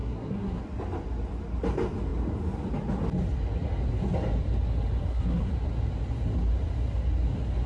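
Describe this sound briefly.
Passenger train running, heard from inside the carriage.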